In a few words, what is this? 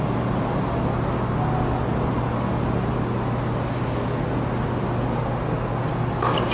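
tennis ball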